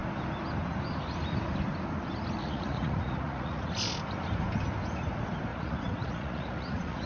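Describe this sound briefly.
Many short bird chirps scattered over a steady low rumble.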